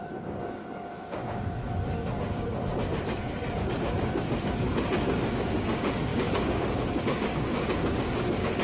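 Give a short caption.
Meitetsu electric train passing close by over the junction tracks.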